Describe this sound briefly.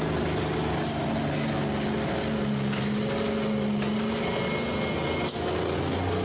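Hino truck's diesel engine running at low revs as the heavily loaded truck crawls round a tight hairpin bend, its note shifting in pitch as it works through the turn.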